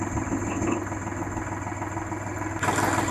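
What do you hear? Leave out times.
Kubota compact tractor's diesel engine running.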